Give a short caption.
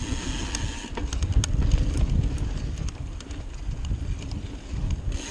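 Trek Fuel EX mountain bike rolling fast over dirt singletrack, with a steady rumble of tyres and wind on the microphone and many rattling clicks from the bike over bumps.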